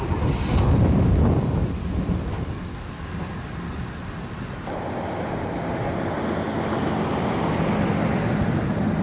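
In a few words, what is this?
vehicle engine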